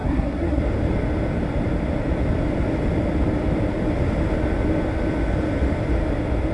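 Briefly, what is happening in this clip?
Steady aircraft engine drone heard inside a cockpit, holding one low tone.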